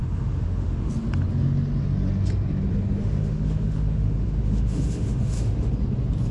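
Steady low rumble of a motor vehicle running, with an engine hum and a few faint clicks.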